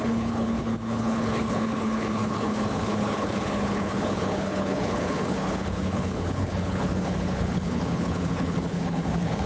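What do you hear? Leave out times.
Light aircraft piston engine and propeller droning steadily with wind rush.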